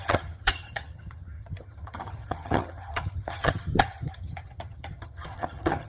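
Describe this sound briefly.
Hockey stick blade slapping rubber pucks off a plastic shooting pad.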